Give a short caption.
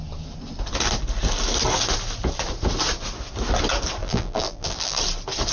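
Trading card packs and boxes being handled and opened: wrappers crinkling and tearing and cards being shuffled, with many small clicks.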